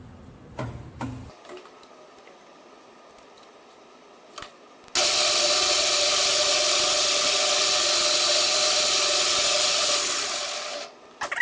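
Metal lathe spindle and chuck running, switching on abruptly about four and a half seconds in with a steady whine and hiss, then winding down and stopping near the end. A few clicks come before it starts, and metal rattling and clicking follows as it stops.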